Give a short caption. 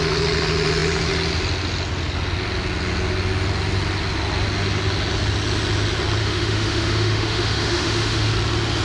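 John Deere farm tractor's diesel engine working hard under load as it pulls a weight-transfer sled down the track.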